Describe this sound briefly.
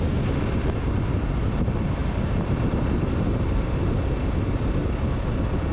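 Kawasaki Z650 motorcycle riding at speed: heavy wind rushing over the microphone, with the bike's parallel-twin engine running steadily underneath.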